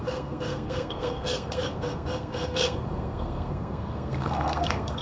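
Small glass laboratory beakers handled in rubber gloves: a quick series of short, ringing glassy squeaks and clinks. About four seconds in, liquid trickles from one beaker into another as the cooled nitric acid is poured off the gold.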